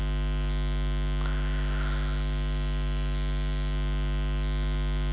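Steady electrical mains hum, a constant low buzz with many overtones, at an even level throughout; a faint short hiss about one and a half seconds in.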